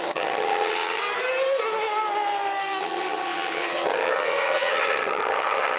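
Formula 1 cars' 2.4-litre V8 engines running at high revs as they pass one after another, the pitch sliding as each goes by. The sound changes abruptly about half a second in, and again, louder and higher, about four seconds in.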